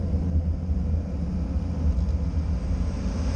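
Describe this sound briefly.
Steady low rumble of wind buffeting a handlebar-mounted GoPro Session and road-bike tyres on asphalt during a fast descent.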